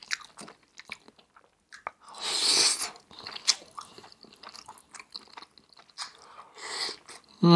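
Close-miked mouth sounds of a person eating beef and rice: wet chewing with many small clicks and smacks, a louder hissing sound about two and a half seconds in, and a short voiced sound near the end.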